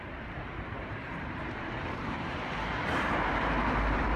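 A road vehicle passing on the street: a rushing noise that swells to a peak about three seconds in and then begins to fade.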